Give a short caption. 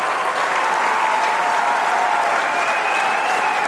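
A large auditorium audience applauding steadily, dense clapping with a few faint held cheers above it.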